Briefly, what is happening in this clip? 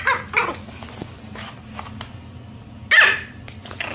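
Small white fluffy puppy yapping: short, high-pitched barks in three quick bursts.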